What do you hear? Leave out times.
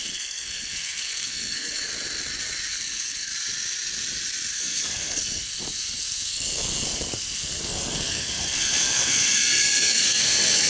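Zipline trolley pulleys running along the cable with a high whine that slowly rises in pitch as the rider picks up speed, under a steady rushing hiss and low wind buffeting on the microphone.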